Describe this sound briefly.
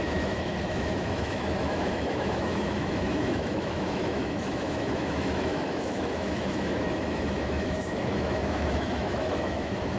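Loaded coal cars of a long freight train rolling steadily past: the continuous rumble and clatter of steel wheels on rail, with a steady high whining tone over it.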